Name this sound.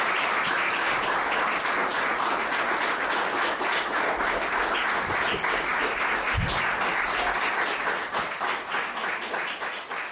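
audience applause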